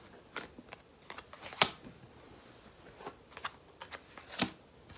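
Tarot cards being handled on a table: faint, scattered taps and flicks of card stock, the two sharpest about two seconds in and near the end.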